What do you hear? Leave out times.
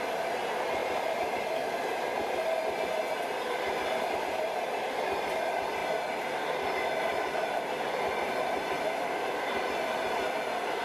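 Passenger train coaches rolling past at speed: a loud, steady rush of wheels on rails.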